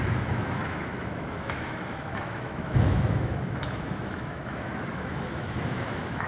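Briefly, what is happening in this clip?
Ice hockey play: irregular thuds of the puck and players hitting the rink boards, about five in all, over a steady hum of rink and crowd noise.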